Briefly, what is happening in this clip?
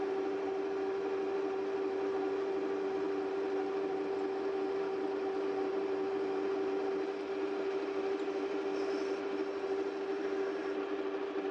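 Small metal lathe running while turning a steel axle, giving a loud, steady mid-pitched whine from its motor and gear drive that holds unchanged throughout.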